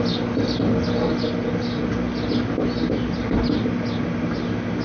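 Microwave oven running with a steady hum while the computer hard drive inside arcs and burns, giving several sharp snaps, the loudest about a second in. A run of high chirps, about three a second, carries on throughout.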